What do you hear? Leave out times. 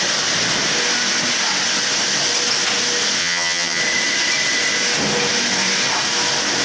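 Sawmill lumber-handling machinery (a random width stacker and its conveyors) running steadily: a constant loud, hissing mechanical noise with a faint hum and occasional light knocks of boards.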